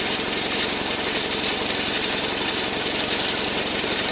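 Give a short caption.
Predator 212 single-cylinder engine running at a steady speed, driving the mini bike's rear wheel through its chain while the wheel spins off the ground.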